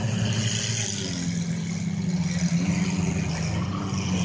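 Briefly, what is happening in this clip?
Lamborghini sports car engines running at low speed as the cars roll past in a slow convoy, their note steady with small dips in pitch.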